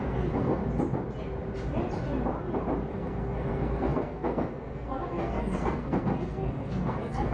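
Running noise of a Karasuyama Line train heard from inside the carriage: a steady rumble of the wheels on the track, with irregular clicks and clacks from the rail joints and a faint steady hum underneath.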